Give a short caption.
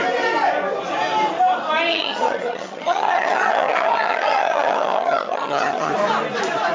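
Several people talking at once: overlapping voices running through the whole stretch, with no one voice standing out as words.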